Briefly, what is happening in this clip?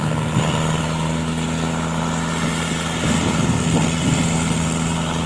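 Mahindra Arjun 605 tractor's diesel engine running at a steady pace while pulling a heavily loaded sugarcane trolley.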